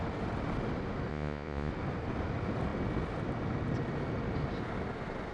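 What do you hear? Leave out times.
Honda Africa Twin CRF1000L parallel-twin engine running while the bike is ridden along a dirt trail, with wind buffeting the microphone.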